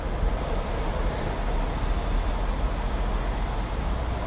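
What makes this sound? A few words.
bird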